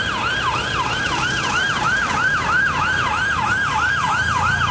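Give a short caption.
Fire truck and ambulance sirens passing, several wailing sirens gliding up and down over one another.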